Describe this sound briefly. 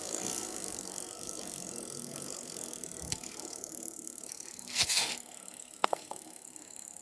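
Giant Tracker Sport rear hub on a Giant Talon 3 mountain bike freewheeling as the rear wheel coasts, its pawls ticking rapidly in a steady run.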